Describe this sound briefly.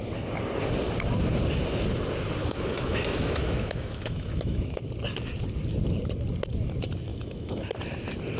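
Surf washing on the beach with wind noise on the microphone.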